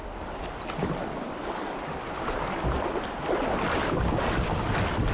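River water rushing and splashing around a kayak on the move. The splashing grows louder and more frequent about halfway through.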